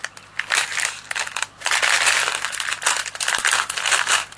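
Small plastic packets of diamond painting drills crinkling as they are handled, with a sharp click a little before the end. The crinkling is heavier from about one and a half seconds in.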